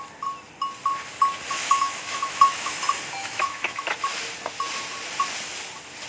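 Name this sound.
cattle bell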